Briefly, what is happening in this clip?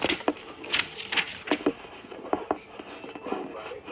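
Irregular handling noises: a string of light taps, clicks and rustles as things are picked up and moved about on a surface.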